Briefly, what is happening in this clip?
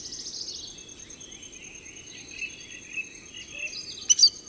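Forest birds chirping and calling.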